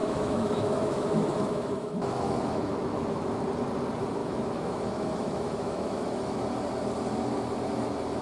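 A steady low mechanical hum over a continuous background rush. The sound shifts abruptly about two seconds in and again near the end.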